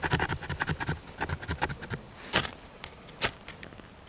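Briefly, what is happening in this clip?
Knife blade scraping and shaving at a split stick of firewood.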